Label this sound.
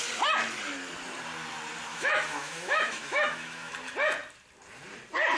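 dog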